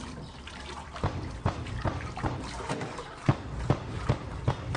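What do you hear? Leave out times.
Tap water running into a stainless-steel sink while tomatoes and onions are washed, with frequent knocks and clatter against the steel.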